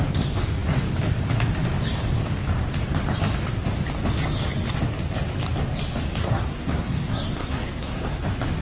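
Horse hoofbeats on arena dirt footing, an irregular run of footfalls.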